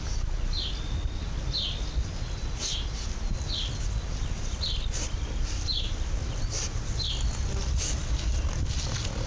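French bulldog snuffling and sniffing with its nose pushed down into the grass and soil, in short uneven snorting breaths.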